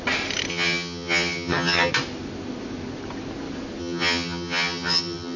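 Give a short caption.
Bearing puller being loosened and taken off a differential shaft: steel tools clank and scrape against the metal.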